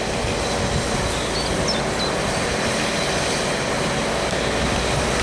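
Transport for Wales class 197 diesel multiple unit passing through a station, a steady mix of diesel engine drone and wheels running on the rails, growing a little louder near the end.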